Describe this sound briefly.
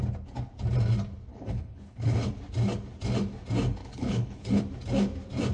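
Drain snake cable being worked down a kitchen sink drain line.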